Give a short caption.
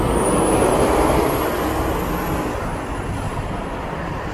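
A city bus pulling away.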